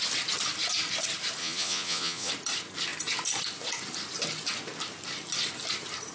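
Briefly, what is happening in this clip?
Wire whisk beating a runny chocolate batter in a saucepan.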